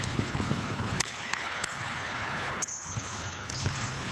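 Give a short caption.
A basketball dribbled and bouncing on a hardwood gym floor in irregular bounces.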